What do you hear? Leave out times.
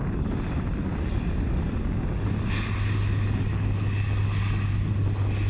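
Bombardier Dash 8 Q400 turboprop rolling along the runway.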